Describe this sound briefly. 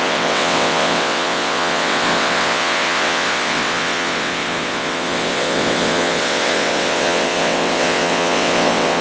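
Pacific surf breaking and washing up a sand beach, a continuous rush of waves.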